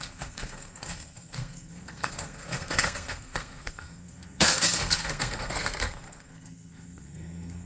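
An old wooden house being pulled on by a chain: a string of cracks and snaps, then a louder crash of breaking lasting over a second about halfway through, with a vehicle engine running underneath.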